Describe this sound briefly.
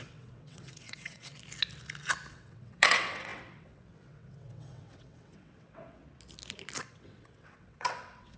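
Hands squishing, pulling and stretching slime, giving irregular bursts of sticky clicks, crackles and squelches with quiet gaps between.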